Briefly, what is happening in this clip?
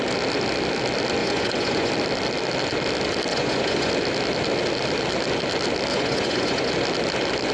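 Buell 1125R motorcycle's liquid-cooled V-twin engine running at a steady cruising speed, mixed with steady wind and road noise from riding.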